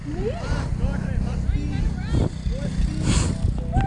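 Indistinct voices of people around, short snatches of talk and calls, over a steady low rumble of wind buffeting a body-worn camera's microphone. There is a brief noisy burst a little past three seconds in.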